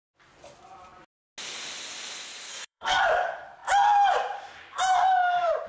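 An aerosol spray can hisses steadily for just over a second, then a man cries out loudly several times in short, high-pitched yells.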